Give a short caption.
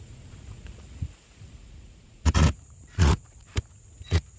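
Construction work on wooden concrete forms: a series of sharp knocks and clicks from boards and tools being handled.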